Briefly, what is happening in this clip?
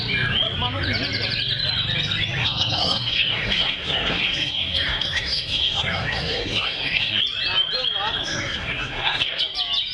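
White-rumped shama (murai batu) singing in a contest cage: a continuous, dense stream of quick whistles, trills and harsh notes, with other caged shamas singing over one another around it.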